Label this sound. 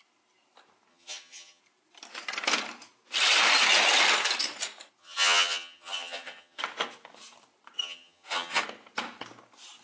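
plastic bricks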